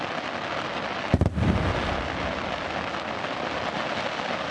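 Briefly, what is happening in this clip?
Aerial fireworks display.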